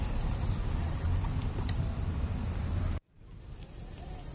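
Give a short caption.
A steady high insect trill, typical of crickets, over a low rumble.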